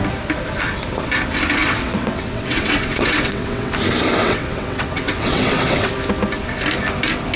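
Handling noise from working yarn through a crocheted piece: scattered light clicks and ticks, one sharper click about three seconds in, and two brief rustles a little later.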